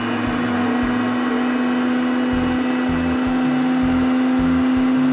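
High-speed countertop blender running at full speed, grinding raw walnuts into flour: a loud, steady motor whine.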